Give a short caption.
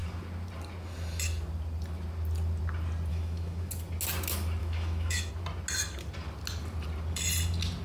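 Metal fork and spoon clinking and scraping against a plate at irregular moments while noodles are twirled and eaten, over a steady low hum.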